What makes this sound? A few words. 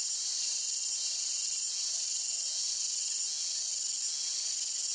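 insects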